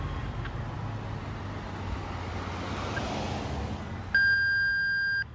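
Fire engine's diesel engine rumbling steadily as the truck drives off, with road noise. About four seconds in, a loud, steady, high radio alert tone sounds for about a second and then cuts off: a dispatch tone ahead of a radio call.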